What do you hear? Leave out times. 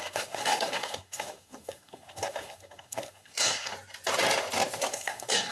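Rustling, crinkling handling noise with small clicks, in irregular bursts with short pauses: the plastic sheet set up to catch coolant and clothing rubbing as a hand works around the thermostat housing.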